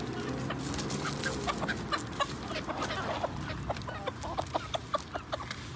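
Chickens clucking while feeding, with a dense run of short, sharp taps through the middle as they peck at food on gravel.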